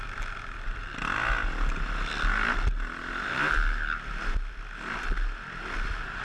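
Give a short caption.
Motocross dirt bike engine at race speed, heard from the rider's helmet camera, its pitch climbing and dropping again and again as the throttle is worked through straights and corners.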